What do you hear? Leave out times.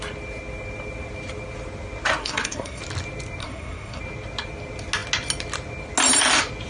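Metal hand tools clinking and knocking against metal on a workbench.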